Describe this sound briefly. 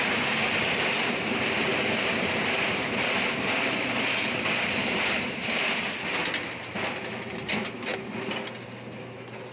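Stainless-steel food trolley rolling over a tiled floor, its wheels and loaded shelves rattling steadily.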